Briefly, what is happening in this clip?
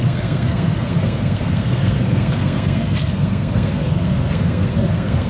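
Steady low rumbling background noise.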